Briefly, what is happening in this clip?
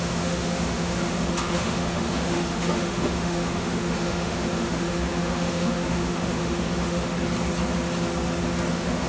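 Chopped steak, onions and peppers sizzling on a flat-top griddle, over a steady kitchen hum, with a few sharp clicks.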